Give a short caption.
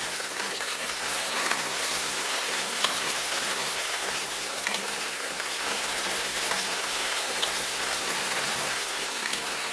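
Steady rain recording: an even hiss of rainfall with scattered sharp drop ticks.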